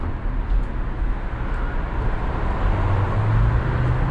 berlin, yorckstraße, underpass to schöneberg, position 2